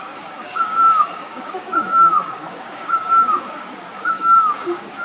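A bird calling over and over: one short whistled note that drops in pitch at its end, repeated evenly a little more than once a second.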